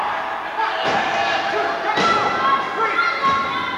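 About three dull thuds of impacts in a wrestling ring, bodies and blows landing on the mat, over the shouting voices of a small crowd.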